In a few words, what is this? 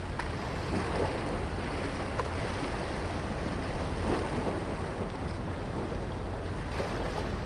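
sea waves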